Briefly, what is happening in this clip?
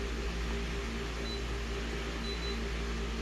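Office multifunction copier running with a steady fan hum, and short faint high beeps, about seven, as its touchscreen buttons are tapped.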